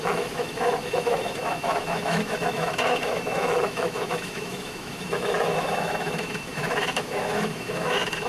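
Homemade pen plotter running as it draws: its drive humming steadily with a faint high whine, over a rapid, irregular ticking and scratching as the pen moves across the paper.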